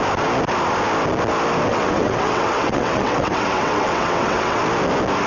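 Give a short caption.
Suzuki motocross bike's engine revving up and down, over and over, as it is ridden round a dirt track, heard from a camera on the bike or rider. The recording is overloaded, sitting at full scale the whole time.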